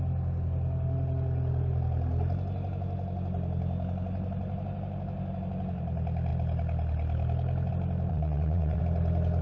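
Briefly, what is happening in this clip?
Loader tractor's engine running steadily.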